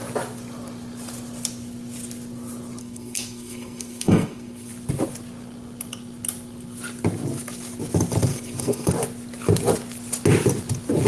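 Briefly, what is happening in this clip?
Scattered clicks and taps of small M3 screws and drone-frame parts being handled and screwed in by hand.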